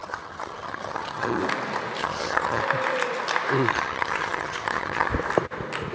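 Audience applauding, with a voice faintly heard over the clapping. Near the end, a few low thumps from the lectern microphones being handled.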